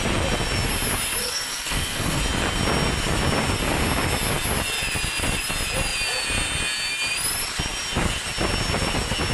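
Electric angle grinder running at speed, its disc grinding an aluminium motorcycle crankcase: a high whine over a steady rasp. The whine sinks in pitch as the disc is loaded, about five seconds in, and climbs back about two seconds later.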